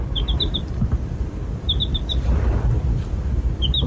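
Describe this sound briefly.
Baby chicks peeping faintly.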